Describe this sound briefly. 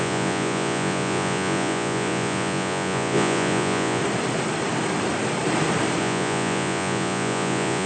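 River water flowing in a steady, even rush.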